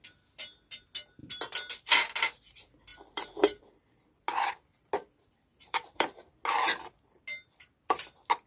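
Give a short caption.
Metal spoons clinking and scraping against steel bowls and cooking pots as rice and stew are dished out, in short irregular clinks with pauses between them.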